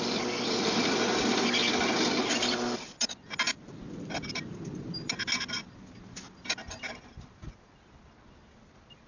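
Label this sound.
drill press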